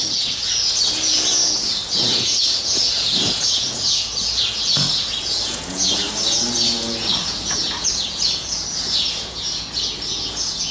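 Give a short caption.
Cattle mooing.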